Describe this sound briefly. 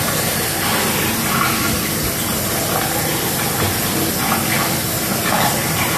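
A steady rushing hiss, unchanging throughout.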